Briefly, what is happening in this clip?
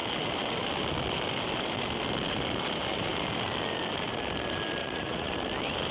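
Steady motor and wind noise heard from a camera riding on a small motorized aircraft in flight, with wind rushing over the microphone.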